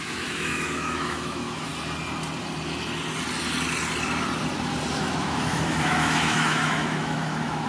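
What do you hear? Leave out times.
Background vehicle noise.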